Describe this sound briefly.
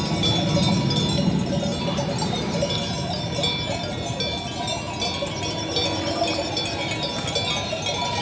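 Many small bells on a grazing flock of sheep and goats, clinking and ringing steadily.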